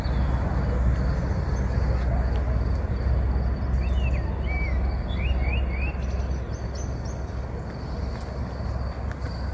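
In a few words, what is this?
car engine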